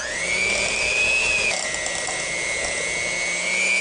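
Electric hand mixer starting up with a rising whine, then running steadily as its beaters cream thick peanut butter and confectioners' sugar. Its pitch drops a little after about a second and a half and climbs again near the end.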